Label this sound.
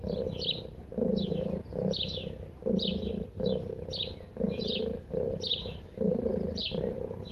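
birds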